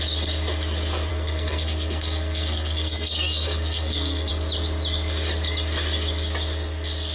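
Small birds chirping in quick, overlapping calls over a steady low hum, fading toward the end.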